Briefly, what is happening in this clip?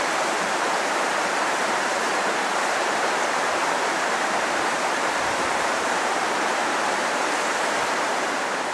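Shallow rocky stream running fast over stones.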